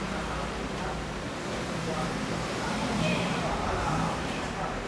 成功市場, Sanchong Dist., New Taipei City - In the market
walking In the market, Traffic Sound
Zoom H4n +Rode NT4
New Taipei City, Taiwan, 13 February 2012